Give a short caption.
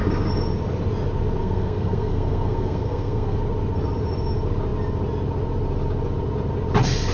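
Inside a resistor-controlled Toyama Chihō Railway 10020-series electric train with ex-Eidan 3000-series running gear, making a station stop. The train slows to a halt.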